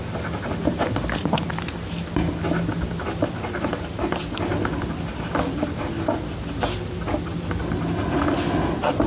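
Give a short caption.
Pen writing on paper: faint, irregular scratching strokes and small taps as numbers and letters are written.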